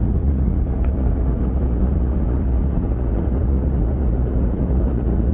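Motorcycle riding along at a steady speed: the engine running under a loud, steady rush of wind and road noise on the handlebar-mounted microphone.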